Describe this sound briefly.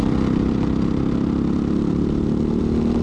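Briggs & Stratton LO206 single-cylinder four-stroke kart engine at racing speed. Its pitch climbs steadily.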